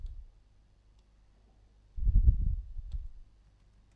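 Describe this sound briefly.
Computer mouse clicks, scattered and faint, with three louder muffled low thumps.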